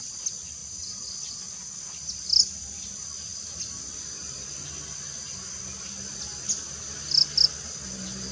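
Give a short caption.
Steady high-pitched drone of insects.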